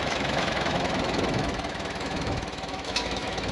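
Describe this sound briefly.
Farmall M tractor's four-cylinder gasoline engine running steadily while belt-driving a flood-water pump.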